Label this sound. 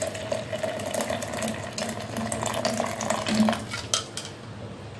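pouring liquid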